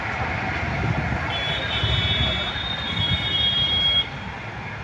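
Low rumble of motorbikes and traffic at a railway level crossing, with a high, steady whining tone for about two seconds in the middle. The rumble drops off suddenly near the end.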